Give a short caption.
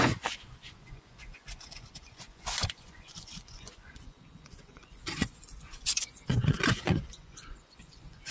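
Scattered light clicks and knocks of hand tools being handled on a workbench: a steel ruler, a pencil and a small wooden block set down and shifted while marking out. The knocks come irregularly.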